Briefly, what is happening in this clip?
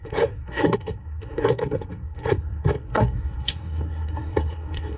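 Snap-off utility knife cutting through car floor carpet and its padding, with scattered sharp clicks and scrapes as the carpet is sliced and handled.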